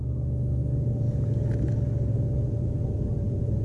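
Boat motor running steadily: a low drone with a thin higher hum over it, swelling slightly in the first second and then holding level.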